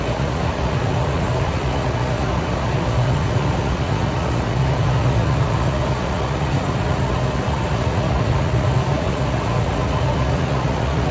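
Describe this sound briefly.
Ceiling evaporator fans of a walk-in refrigerated produce cooler running: a steady low hum with a faint high whine above it.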